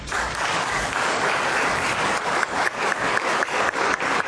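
Audience applauding: many hands clapping, starting suddenly and holding steady.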